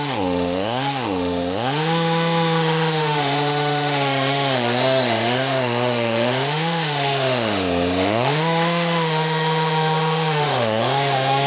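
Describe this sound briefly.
Light two-stroke gasoline chainsaw running at high speed, cutting horizontally along the grain of a log to slice off a board.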